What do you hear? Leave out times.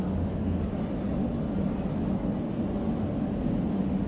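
Steady low rumble of a large hall's background noise, with no distinct events.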